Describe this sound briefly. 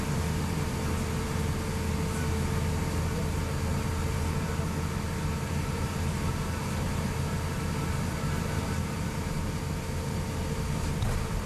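Cabin noise inside an Airbus A350-900 taxiing after landing: a steady low rumble, with a faint steady whine on top.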